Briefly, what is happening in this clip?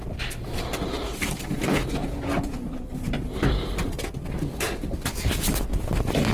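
Three-week-old Goldador puppies scrabbling about in a plastic wading pool: light scattered pattering and scratching of paws and claws on the plastic and towels, with fabric rustling.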